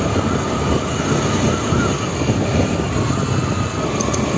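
A Honda Activa 6G scooter being ridden at about 40 km/h: a steady rush of wind and road noise, with the 110 cc single-cylinder engine running underneath and a faint steady whine.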